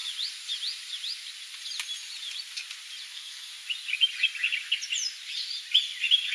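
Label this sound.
birds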